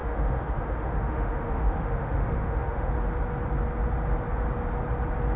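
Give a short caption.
Kenworth W900 semi truck cruising at highway speed close alongside, a steady rumble of engine and tyres mixed with road noise, with a steady hum throughout.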